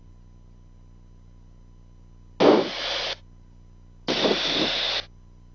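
Cirrus SR22 cockpit audio feed while taxiing: a faint steady engine hum, broken twice by a loud burst of engine noise under a second long as the intercom microphone opens, about two and a half and four seconds in.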